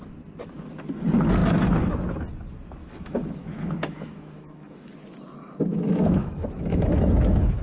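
A large fridge being shifted and pushed against the back of a minivan: two loud rumbling scrapes and bumps, one about a second in and another starting about six seconds in, with small knocks between.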